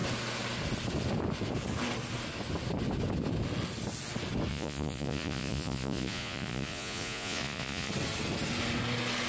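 Pressure washer wand blasting a high-pressure jet of water against a fibreglass boat hull to strip off barnacles and growth: a loud, continuous spraying hiss and splatter. Under it runs a steady engine hum, which is clearest at the start and again from about two-thirds of the way in.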